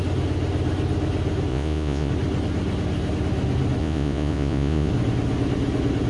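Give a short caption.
GE GTW720BSN0WS top-load washing machine running mid-cycle: a steady motor hum and drum drone, picked up through the lid.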